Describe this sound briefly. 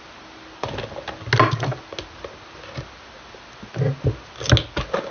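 Plastic cups, lids and slime containers knocking and clattering as they are handled and tipped out into a plastic tub.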